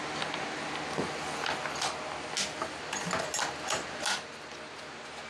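A quick series of sharp clicks and knocks, about ten, from hand tools and metal chainsaw parts being handled during reassembly. They stop about two thirds of the way through, leaving a faint steady hum.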